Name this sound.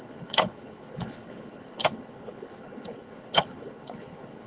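computer mouse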